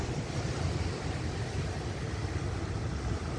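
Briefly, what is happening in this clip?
Ocean surf breaking and washing over rocks, with wind buffeting the microphone in a steady low rumble.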